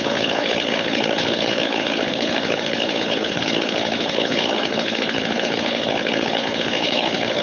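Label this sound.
chainsaw, tractor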